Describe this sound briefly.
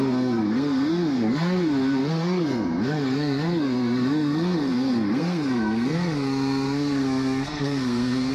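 2023 KTM EXC 300 two-stroke enduro engine under way, revving up and down again and again as the throttle is worked over rough ground.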